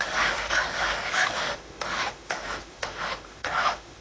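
Spoon stirring thick talbina (barley-flour porridge) in a metal pot: repeated scraping strokes against the pot with a few sharp clicks.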